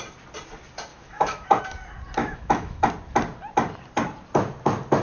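Hammer blows on a corrugated metal roofing sheet, a steady run of about three sharp, slightly ringing strikes a second, starting about one and a half seconds in.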